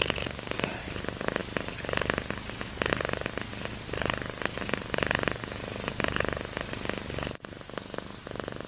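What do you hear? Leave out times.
Domestic cat purring steadily, very close.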